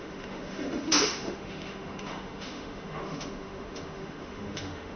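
Light metallic clicks and clinks of hand tools being handled: an aluminium bi-metal cable lug and a snap-off utility knife. A sharper knock about half a second in is the loudest, followed by scattered smaller clicks.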